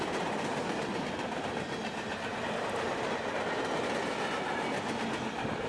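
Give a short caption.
Freight cars of a local freight train, mostly empty center beam flat cars, rolling past close by, their wheels clacking over the rail joints.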